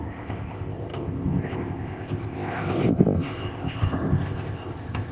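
Wind buffeting a handheld phone's microphone on an open shoreline: a steady, uneven low rumble that cuts off abruptly near the end.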